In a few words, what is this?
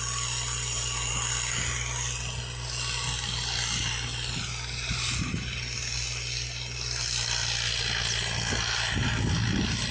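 tractor engine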